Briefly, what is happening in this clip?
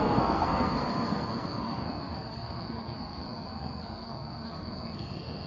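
Twin-engine business jet's engines running at taxi power, a steady hiss with a high whine.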